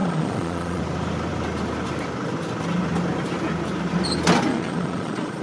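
Vehicle engine idling steadily, with a brief sharp swish about four and a half seconds in.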